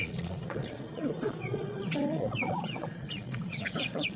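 Chickens clucking softly, with scattered short high-pitched chirps and a few sharp clicks.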